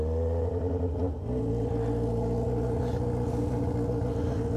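Yamaha XJ6's 600 cc inline-four engine, exhausting through a bare 3-inch 4-into-1 pipe with no muffler, pulling away while ridden. The pitch rises for the first second, breaks briefly, then settles into steady revs.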